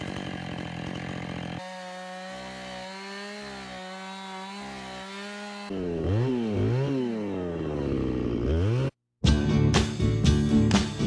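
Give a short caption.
Gas chainsaw running at high revs while cutting into a felled tree trunk.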